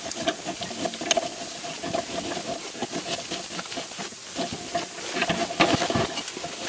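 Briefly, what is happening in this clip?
Hand tap cutting 1/8-inch straight pipe threads into a metal pipe fitting, turned by a tap wrench, with irregular light clicks and scraping.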